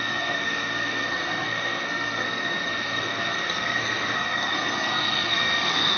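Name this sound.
fire truck pump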